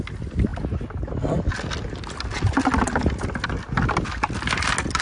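Water splashing and sloshing as a hunter wades among floating decoys, mixed with the irregular clinking and rattling of metal decoy-weight chains being untangled.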